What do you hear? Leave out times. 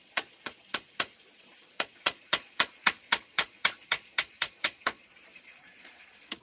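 Hammer driving nails into bamboo.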